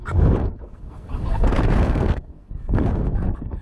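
Wind rushing over the microphone of a Slingshot ride capsule in three swells about a second apart as the capsule swings, with the two riders laughing and screaming between the gusts.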